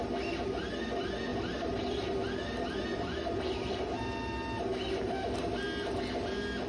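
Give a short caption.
A machine running steadily: a mechanical hum with many short whines that rise and fall again, over and over, the same throughout.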